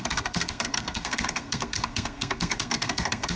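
Fast typing on a computer keyboard: a dense, uneven clatter of key clicks, many a second, that stops just after the end.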